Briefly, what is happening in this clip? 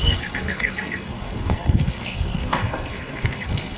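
Open-air ambience: a steady high-pitched insect buzz throughout.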